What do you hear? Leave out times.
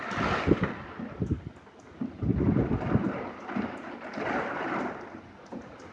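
Thunderstorm: rain falling and wind gusting against the microphone, in rumbling swells that rise and ease several times.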